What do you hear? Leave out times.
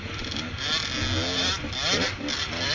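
Dirt bike engine, heard close from the rider's helmet camera, running hard on a dirt trail.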